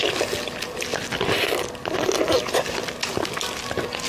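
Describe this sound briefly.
Cooked sheep bones cracking and crunching as gloved hands twist them apart, with the crinkle of thin plastic gloves and some chewing and biting; many sharp cracks are scattered throughout.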